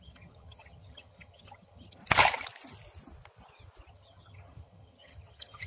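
Water sloshing and splashing around a net full of live fish held in shallow water, with one loud splash about two seconds in and more small splashes near the end.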